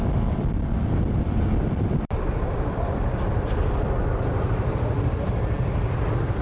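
Honda GTR 150's single-cylinder engine running while riding, a steady engine and road noise with wind on the microphone. The sound cuts out for an instant about two seconds in.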